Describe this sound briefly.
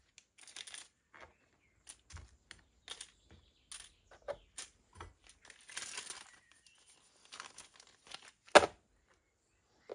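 Small metal parts clicking and clinking on a workbench as a hand rivet-nut tool is handled and steel rivet nuts are picked out of a plastic organiser box.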